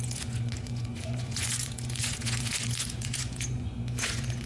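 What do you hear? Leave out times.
Puppy chewing and tugging a plush toy on a fabric dog bed.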